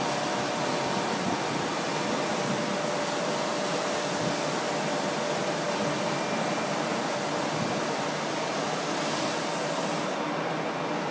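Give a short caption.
Steady whirring hiss of a BTA deep hole drilling machine running, with a faint steady whine under it.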